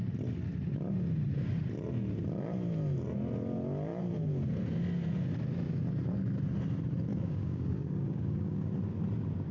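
Motorcycle engine running, its pitch rising and falling several times in the first half as it revs, then holding steady.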